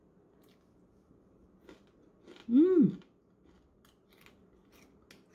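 A person chewing crispy stir-fried dried anchovies with walnuts, a string of crisp crunches starting about one and a half seconds in. About two and a half seconds in comes a short hummed "mmm" that rises and falls in pitch, the loudest sound.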